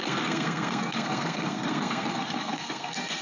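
Hard plastic wheels of a child's ride-on toy car rolling over asphalt: a steady, rough rumble that eases off near the end.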